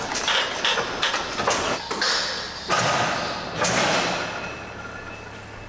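John Deere C8R corn head and its header trailer rattling and clunking while being backed into a pole barn: a quick run of knocks, then louder clatters about two, three and four seconds in, echoing in the shed.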